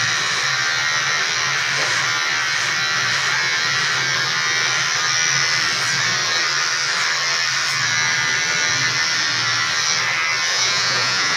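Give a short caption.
Electric hair clipper running with a steady buzz as it cuts the hair on the side of the head down short.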